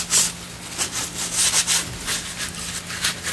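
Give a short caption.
Paper towel rubbing and wiping a paste finish over a wooden molding plane, in bouts of brisk friction strokes with short pauses between them.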